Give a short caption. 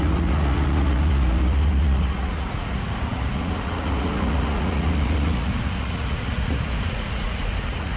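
A vehicle engine revving up and down repeatedly, loud and close.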